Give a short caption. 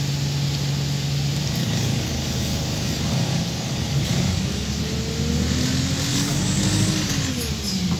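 Wright StreetLite Max bus's DAF engine heard from inside the saloon: idling.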